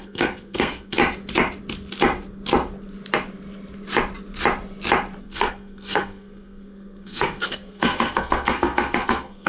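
Kitchen knife dicing an onion on a cutting board: knife strokes about two or three a second, a short pause, then a quick run of rapid chops near the end.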